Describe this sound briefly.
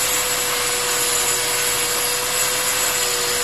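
Handheld angle grinder running continuously as its disc cuts into the face of a flour-mill grinding stone, dressing the stone's grooves. A steady whine wavers slightly in pitch as the load changes, under a gritty hiss of disc on stone.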